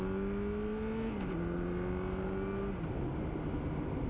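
Yamaha R1's inline-four engine accelerating, its pitch rising, then dropping at an upshift about a second in and again at a second upshift about three seconds in, before settling to a steady pull, over wind noise.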